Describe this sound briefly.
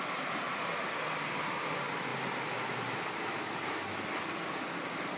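Steady, loud rushing of a large dyno cooling fan blowing air at the car.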